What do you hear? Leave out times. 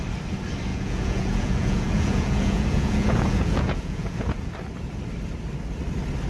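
Vehicle engine accelerating through the gears, heard from inside a moving car over steady road rumble: its pitch climbs.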